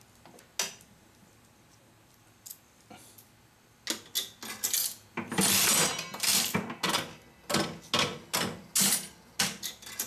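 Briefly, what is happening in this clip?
Aristocrat Elite one-cent mechanical slot machine running with its front open: a few light clicks.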